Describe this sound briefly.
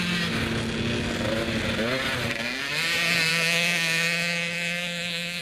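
Small off-road engines of youth mini quads, revving with the pitch rising and falling as the throttle opens and closes.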